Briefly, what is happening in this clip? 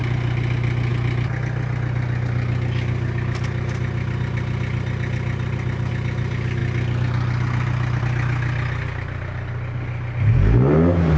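Iveco Daily 35-8 van's diesel engine at its new custom-built exhaust, idling steadily.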